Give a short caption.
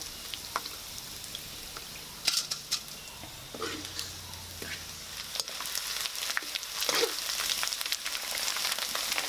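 Hot oil sizzling in a wok as shredded banana blossom deep-fries, with a few light clicks of a wire skimmer against the pan.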